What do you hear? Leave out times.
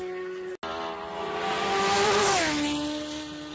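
Racing motorcycle engine at full throttle, a high steady note fading away after a bike has passed.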